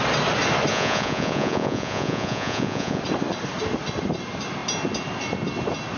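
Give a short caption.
Double-stack container well cars of a freight train rolling past, wheels rumbling and clicking steadily over the rail joints.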